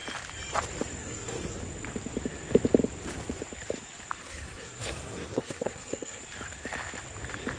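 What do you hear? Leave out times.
Footsteps of several people walking on an outdoor path: a steady run of irregular crunching steps.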